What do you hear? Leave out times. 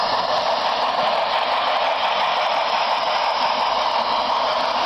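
HO-scale model steam locomotive and freight cars running past close by on the track, a loud, steady rushing noise.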